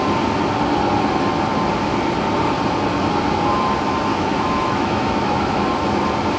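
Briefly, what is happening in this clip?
Large heavy-duty lathe running with a big grooved steel roll in it: a steady machine hum with several held tones that does not change.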